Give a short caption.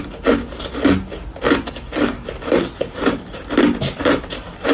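A person chewing mouthfuls of hard clear ice.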